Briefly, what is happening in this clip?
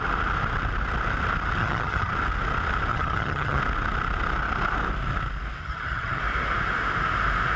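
Loud, steady rush of wind on the camera through a tandem skydive, from the aircraft cabin into freefall.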